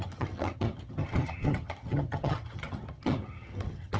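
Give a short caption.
A heavy wooden door being wrestled down a narrow stairway: irregular knocks, bumps and scrapes of the wood against the steps and walls.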